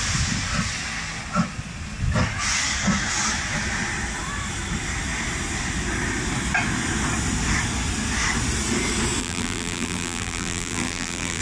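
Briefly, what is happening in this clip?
LNER B12/3 4-6-0 steam locomotive moving slowly past at close range with a steady hiss of steam and a few sharp knocks.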